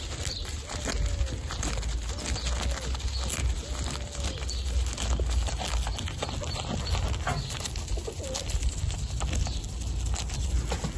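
Young goat biting and chewing a fresh chard leaf held in a hand: irregular crisp snapping and crunching clicks as the leaf is torn and chewed.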